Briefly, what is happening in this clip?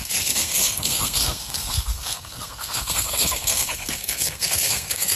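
A dog panting close by.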